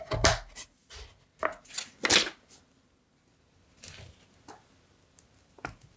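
Hands lifting away a carved wooden fretwork panel. Several light wooden knocks and clicks with brief rubbing against paper come in the first two and a half seconds, then a few faint paper rustles and one more click near the end.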